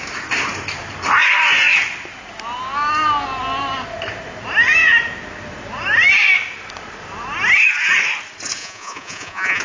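Two domestic cats fighting, screeching and yowling: a harsh screech, then a long wavering yowl, then three sharp rising-and-falling screams about a second and a half apart, with a few shorter cries near the end.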